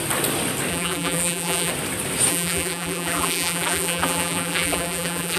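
Dry-erase markers squeaking and scratching on small handheld whiteboards, with scattered faint clicks and rustles from several students writing at once.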